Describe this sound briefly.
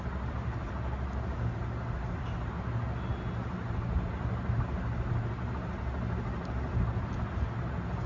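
Steady low background rumble and hum, without change or distinct events.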